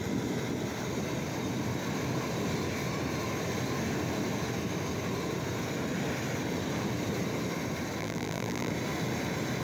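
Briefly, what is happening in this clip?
Long-wand torch with a bell nozzle burning steadily with a loud rushing flame as it heats stainless steel to turn it blue. Its tone shifts slightly as the flame is moved across the metal.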